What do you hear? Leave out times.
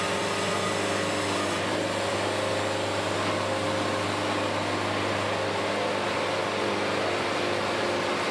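Band sawmill running steadily with its blade cutting lengthwise through a poplar log: a steady low hum under a dense high rasp.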